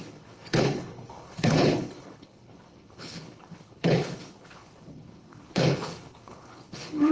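Four sharp knocks, a second or two apart, from plates and faces bumping on a wooden table as two people eat noodles straight from their plates without hands. A brief hum-like voice sound comes near the end.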